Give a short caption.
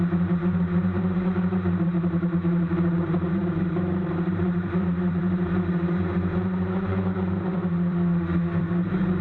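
Electric motors and rotors of a small remote-controlled camera helicopter, heard from on board: a loud, steady whir at a constant pitch while it hovers.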